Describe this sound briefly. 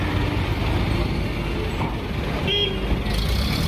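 Heavy diesel engines running: a truck-mounted crane working close by and trucks passing on the highway.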